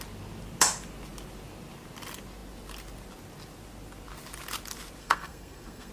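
Handling noise from a small monogram-canvas zip card holder being turned over and opened in the hands: a few sharp clicks and light rustles, the loudest click about half a second in.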